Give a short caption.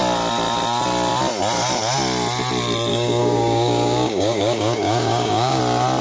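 Stihl two-stroke chainsaw running at high revs and cutting sengon wood, its pitch wavering as the chain works under load.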